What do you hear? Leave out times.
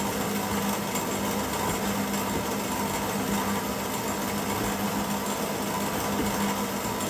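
Electric stand mixer running steadily on its slowest speed, a constant motor hum as it mixes cake batter.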